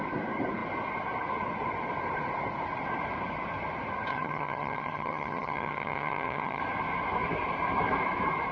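Steady rushing of a waterfall on a mountain stream, even and unbroken.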